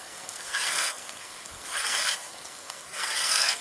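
Radio-controlled Polaris 800 RUSH Pro R model snowmobile throwing up snow with its track in three short bursts of hiss, each about half a second long.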